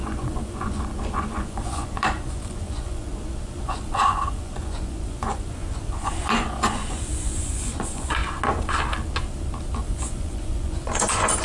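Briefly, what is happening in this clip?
Scattered sharp clicks and small clattering knocks, like objects being handled and set down.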